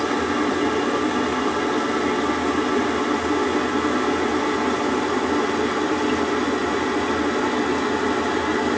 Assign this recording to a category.
Sound effects > Objects / House appliances